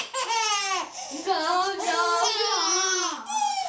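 A young child's high-pitched playful vocalizing and laughter, with a baby laughing; the voices slide up and down in pitch almost without a break.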